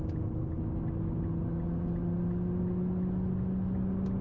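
Inside the cabin of a 2014 Nissan GT-R Track Edition, its twin-turbo V6 drones through a titanium mid-pipe and cat-back exhaust while cruising. The note slowly rises in pitch as the car gently gains speed, over steady road noise.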